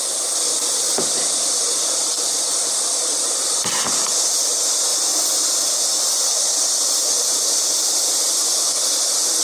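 Steady high-pitched hiss, with a few faint clicks about a second in and again around four seconds in.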